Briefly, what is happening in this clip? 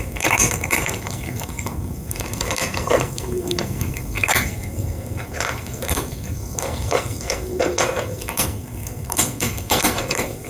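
Two kittens eating dry kibble: irregular short crunches and clicks as they chew the hard pieces.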